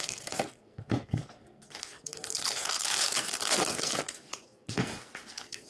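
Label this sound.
card pack wrapper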